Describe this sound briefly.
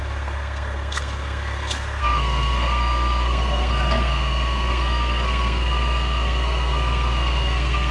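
A crane truck's engine running steadily.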